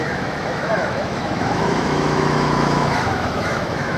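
Street sound: road traffic running, with people talking in the background.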